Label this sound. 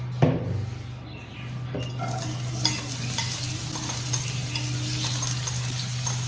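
frying onions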